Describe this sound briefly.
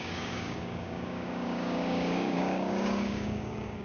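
A procession of large cruiser and touring motorcycles riding past one after another, their engines swelling and fading as each bike goes by, with engine pitch gliding up and down as the riders work the throttle.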